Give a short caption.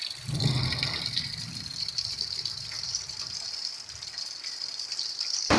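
Thunderstorm: rain falling with low rumbles of thunder.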